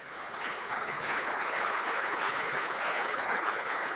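Audience applauding: clapping breaks out suddenly and keeps up at an even level.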